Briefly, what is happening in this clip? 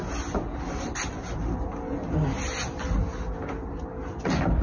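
Irregular knocks and clicks of plastic shed roof panels and rim being handled and pushed into place.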